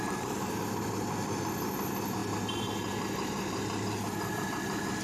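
A heavy vehicle's engine running steadily, a low even hum.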